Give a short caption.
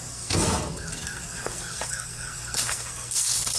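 Handling knocks and rustles of the camera, three of them standing out.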